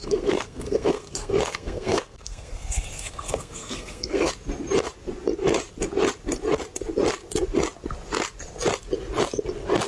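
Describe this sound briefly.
Close-miked chewing of mouthfuls of powdery ice coated in matcha powder: dense runs of sharp, crisp crunches, with brief pauses between mouthfuls.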